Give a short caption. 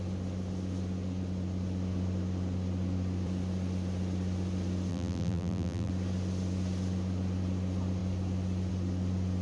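Tour boat's engines running steadily at speed, a deep unchanging drone, over the rush and splash of the churning wake.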